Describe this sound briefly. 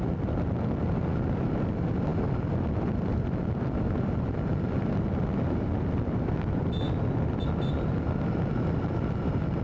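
Wind rushing over an on-bike camera microphone as a Honda CB1000R motorcycle cruises steadily, its engine running evenly beneath the wind.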